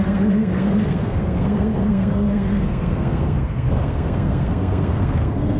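2021 Yamaha YZ125 single-cylinder two-stroke motocross engine under hard riding, its note rising and falling with throttle and gear changes. The throttle backs off briefly about three seconds in before the engine pulls again.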